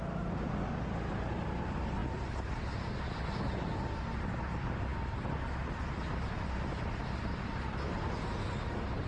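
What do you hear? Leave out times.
Go-kart running at speed, heard from the driver's seat: a steady rumble and tyre-on-floor noise with a motor whine that drops in pitch in the corners and climbs again on the straights. Brief high squeals come through in a few of the corners.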